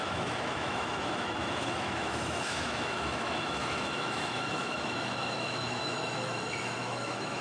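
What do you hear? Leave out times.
Guangzhou Metro Line 3 train pulling into an underground station and slowing to a stop. Wheels rumble on the rails, with a steady high whine over them.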